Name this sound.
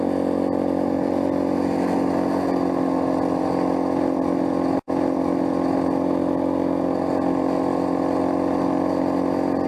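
ATV engine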